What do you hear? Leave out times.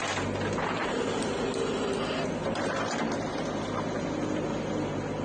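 Diesel engines of a JCB backhoe loader and a tractor running steadily, with sharp knocks and clanks from the backhoe bucket working stony soil.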